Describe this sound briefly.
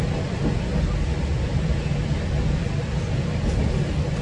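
Steady low rumble of a GO Transit commuter train running along the track, heard from inside the coach.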